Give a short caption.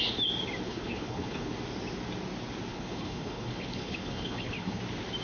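A bird calling.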